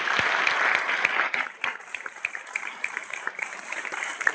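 Audience applauding, densest for the first second and a half, then thinning to scattered individual claps.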